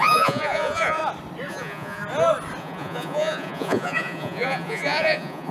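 Several people shouting and calling out in short, high-pitched calls, with one sharp knock about three and a half seconds in.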